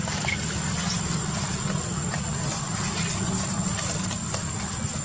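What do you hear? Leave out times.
Steady outdoor background noise.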